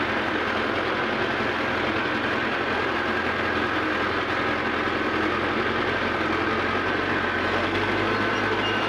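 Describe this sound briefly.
Tractor diesel engine running steadily from the driver's seat.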